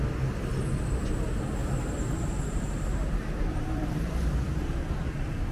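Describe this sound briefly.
Busy city street traffic.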